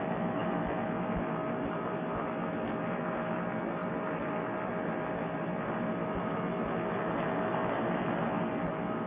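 Paramotor trike engine and propeller running steadily in cruise flight, heard muffled through a Bluetooth headset microphone as an even hum with a faint constant tone.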